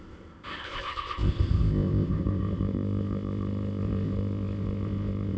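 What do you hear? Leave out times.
Motorcycle engine.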